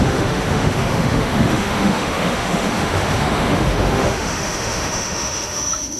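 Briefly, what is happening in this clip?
Heavy rain falling steadily, with a low rumbling underneath.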